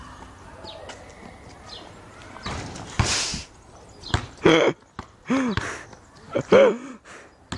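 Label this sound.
basketball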